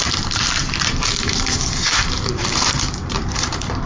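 Crinkling and rustling of a hockey card pack wrapper and cards being handled, in a string of short crackles, with one sharper snap about two seconds in.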